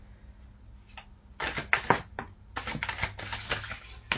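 A deck of tarot cards being shuffled hand over hand: a quick run of cards sliding and slapping against each other, starting about one and a half seconds in.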